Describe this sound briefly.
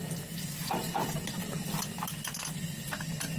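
Light, irregular metallic clicks and clinks of hand tools as the clutch bleeder screw on a Hino 500 truck is tightened again, the air having been bled out of the clutch line. A steady low hum runs underneath.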